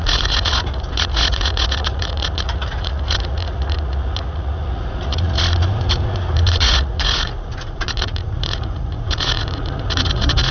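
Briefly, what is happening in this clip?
Simca 1000's rear-mounted four-cylinder engine running at low speed, heard from inside the car as a steady low drone, with constant clicking and rattling from the cabin.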